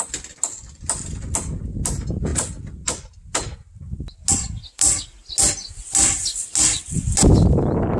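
Hammer blows on old wooden roof rafters, about two a second, getting louder and sharper after the halfway point, followed by a heavy low thud near the end.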